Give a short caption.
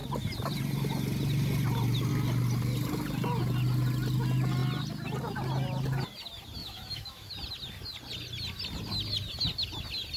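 Free-range native chickens clucking.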